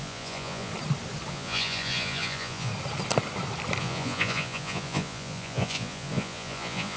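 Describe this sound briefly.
Sea water lapping and sloshing at a rocky shore, with scattered small clicks and knocks of handling close by.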